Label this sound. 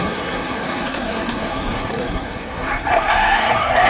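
rooster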